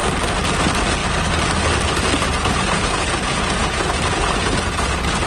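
Steady spring rain falling on the car's roof and windshield, heard from inside the cabin, with a low steady rumble underneath.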